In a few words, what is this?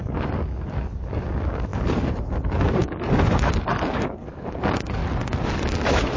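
wind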